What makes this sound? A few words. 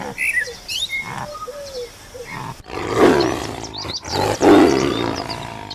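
big cat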